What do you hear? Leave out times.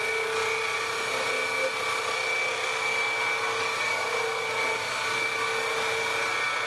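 Swivel Sweeper G2 cordless floor sweeper running, its small battery motor giving a steady whine as its rotating brushes sweep over a hardwood floor.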